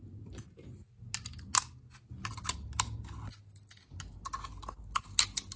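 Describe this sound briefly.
Irregular small metal clicks and taps as a screwdriver pushes a C retaining clip into its groove on a 1946–48 Ford flathead distributor.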